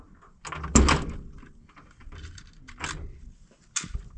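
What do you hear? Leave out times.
A door being knocked and worked at by hand.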